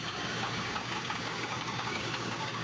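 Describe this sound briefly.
Heavy diesel engine of earthmoving machinery running steadily and loudly.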